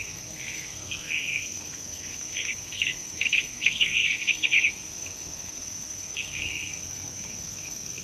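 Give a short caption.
Outdoor insect chorus: a steady, high-pitched trill of crickets or similar insects.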